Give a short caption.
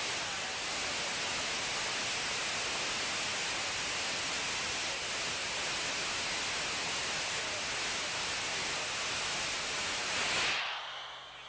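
Rocket engine static test firing: a loud, steady rushing noise of the exhaust plume.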